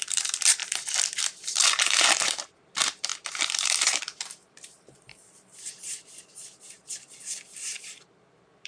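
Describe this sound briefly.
Trading card pack wrappers being torn open and crinkled, in two long bouts of tearing and rustling with quieter card handling in between.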